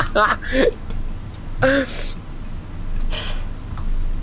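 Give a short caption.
A person's voice.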